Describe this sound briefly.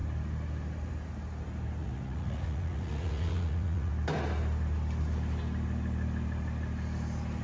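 BMW M340i's turbocharged straight-six idling steadily on its stock catback exhaust, a low even hum.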